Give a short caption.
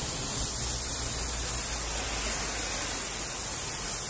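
High-pressure water jet from a pressure-washer lance hissing steadily as it sprays against the metal rear doors of a semi-trailer.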